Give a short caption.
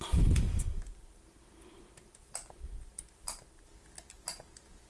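Combination wheels of a Vault Locks four-wheel combination lock clicking as they are thumbed forward one number at a time, with the shackle lifted between numbers to test each code.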